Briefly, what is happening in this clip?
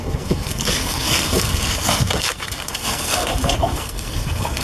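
Grass and brush rustling and crackling as a person pushes and crawls through dense vegetation.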